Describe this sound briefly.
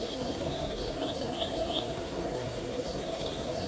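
Small birds chirping in scattered short, quick calls, over a steady low hum.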